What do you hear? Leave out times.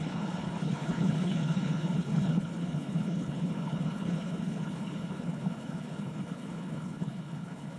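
Ocean surf breaking over a rocky shore.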